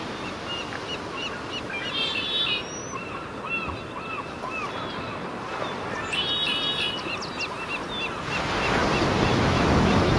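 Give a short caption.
Outdoor beach ambience with small birds chirping again and again in short high notes.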